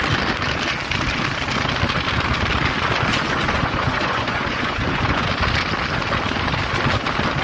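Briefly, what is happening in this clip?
A train running at speed, heard from the side of the train: a steady rush of wheels on the rails and wind.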